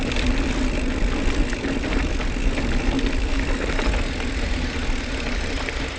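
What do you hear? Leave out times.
Mountain bike rolling along a dry dirt singletrack: steady rushing tyre and trail noise with the bike rattling over the bumps, and a few small clicks.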